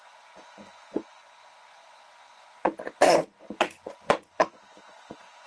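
A metal lathe faceplate and a wooden blank being handled and set down on a wooden workbench: a few soft ticks early on, then a quick cluster of knocks and clunks about two and a half to four and a half seconds in.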